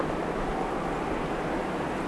Fort Snelling State Park - MSP 30R Landings From Fort Snelling State Park
Landing aircraft at Minneapolis/St Paul International Airport on Runway 30R recorded from Fort Snelling State Park